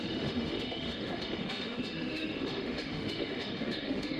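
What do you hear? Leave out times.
Amtrak Superliner passenger cars rolling past over a grade crossing, with a steady rumble of wheels on rail.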